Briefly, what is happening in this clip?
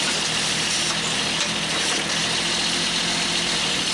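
Kubota B8200 compact tractor's three-cylinder diesel engine running steadily while it drives the backhoe hydraulics, its note shifting a little now and then as the digging arm takes load.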